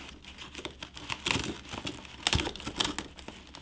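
Cracked tablet display glass crackling and snapping as a thin metal pry tool is pushed in under its edge, prying the screen away from its adhesive. The crackles are small and irregular, with a few sharper snaps about halfway through.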